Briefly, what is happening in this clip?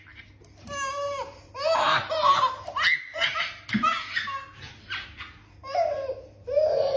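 A baby laughing hard at a dog, in repeated bursts of laughter with short breaths between them.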